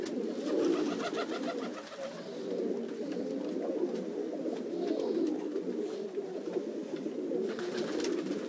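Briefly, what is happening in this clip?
Many domestic pigeons cooing at once, a continuous overlapping chorus of low coos in the loft, with a few brief sharp noises here and there.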